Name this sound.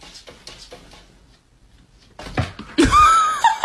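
cat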